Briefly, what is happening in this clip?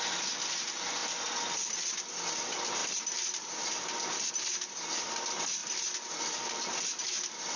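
Duplo 1060 twin-tower paper collator running, its feed rollers and sheets making a fast, steady clatter over a constant machine whine.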